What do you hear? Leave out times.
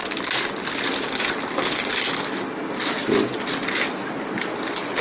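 Thin plastic bag around a new laptop crinkling and rustling as hands pull it open and off. Irregular sharp crackles run through it.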